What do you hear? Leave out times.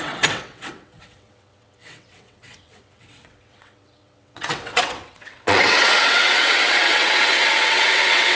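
Makita metal-cutting chop saw cutting through mild steel angle clamped in its vice.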